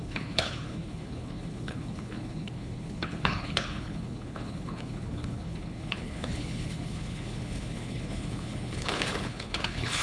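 Silicone spatulas stirring and scraping thick cheese sauce in a stainless-steel frying pan, with a few sharp taps and a longer stretch of scraping near the end. A steady low hum runs underneath.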